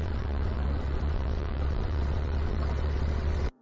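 Porsche 911 Turbo S's 3.8-litre twin-turbo flat-six idling, a steady low rumble. It cuts off suddenly near the end.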